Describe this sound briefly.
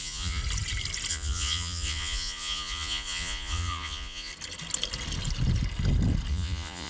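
Water poured from a plastic jug into a car's coolant expansion tank, trickling and gurgling as it fills.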